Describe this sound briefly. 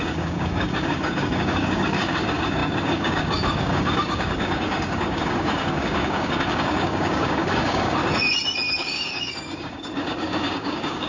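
Caterpillar D6M LGP crawler dozer driving and turning: its diesel engine running under load while the steel tracks clank, with several sharp high-pitched track squeals.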